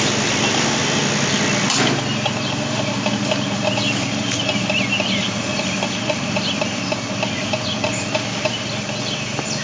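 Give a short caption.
Seven-week-old beaver kit making short, high squeaking cries in quick, irregular succession over a faint steady hum.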